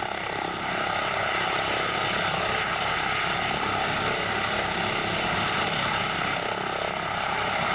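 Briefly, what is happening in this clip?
Airbus H145 D3 helicopter running steadily in a low hover: the whine of its twin turbines over the noise of the five-blade main rotor and the ducted Fenestron tail rotor.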